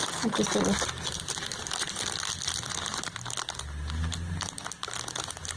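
Clear plastic packaging crinkling in the hands as wrapped lipsticks are handled: a run of small, irregular crackles.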